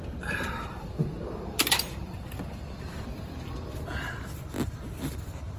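Handling noise: two short, sharp clicks and light rustling over a steady low rumble, as hands work a fitting onto copper tubing.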